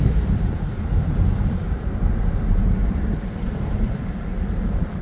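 Steady low rumble of engine and road noise heard inside the cabin of a moving Nissan 4x4.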